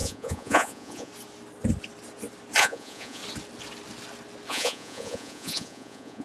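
Plastic wrapping around a football helmet crinkling in short rustles about a second apart as it is handled, with a soft low thump about one and a half seconds in.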